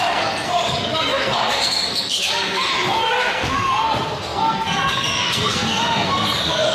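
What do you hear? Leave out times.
Basketball game in a gym: indistinct voices of players and spectators calling out over one another, with a basketball bouncing on the hardwood floor, all echoing in the large hall.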